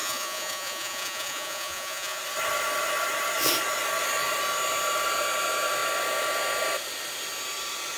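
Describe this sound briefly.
Handheld hair dryer running steadily with a motor whine, blowing on a wet watercolour painting to dry the paint.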